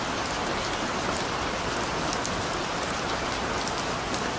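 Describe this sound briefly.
Steady rain: an even hiss with many scattered sharp ticks of individual raindrops.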